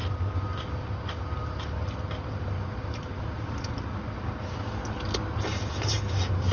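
Close-up eating sounds: chewing Korean-style shredded carrot salad, with small mouth clicks and a louder noisy stretch about five seconds in, over a steady low hum in the truck cab.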